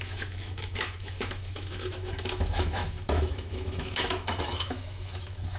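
Hard plastic parts of a toy compactor model clicking and knocking together as they are handled and fitted. There are scattered taps, the sharpest about three seconds in, over a low steady hum.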